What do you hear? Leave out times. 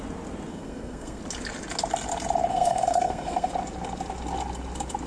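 Tea poured from a glass teapot into a glass mug, a thin trickling stream with small splashes.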